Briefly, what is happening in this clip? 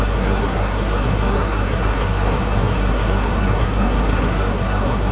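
Class 43 HST power car idling while standing at the platform: a steady diesel drone with a constant whine over a low hum.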